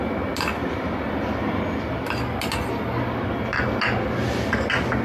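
A handful of light, sharp clicks of a metal spoon against ceramic bowls, spread out over a faint steady background hiss, as black salt is spooned and sprinkled over yogurt.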